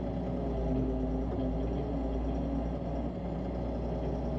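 Doosan DX140 excavator's diesel engine running steadily during a test run after its hydraulic pump has been repaired: a low drone with a higher hum that wavers now and then.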